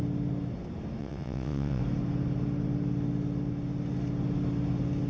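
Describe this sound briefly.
2015 Mustang GT's 5.0 V8, breathing through Stainless Works long-tube headers, X-pipe and exhaust, heard from inside the cabin while cruising: a steady low exhaust note.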